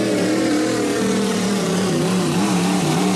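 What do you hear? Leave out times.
Turbocharged Chevrolet Silverado diesel pulling truck at full throttle dragging a pulling sled, engine held high with a high turbo whistle rising over it. The engine note wavers up and down through the pull.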